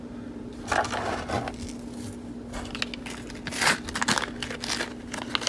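Small clear plastic zip-lock bags crinkling and rustling as they are handled, in scattered irregular bursts starting about a second in.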